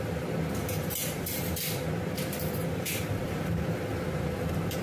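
Steel spoon clinking and scraping against a steel bowl of sugar syrup, a handful of short sharp knocks, most of them in the first three seconds, over a steady low hum.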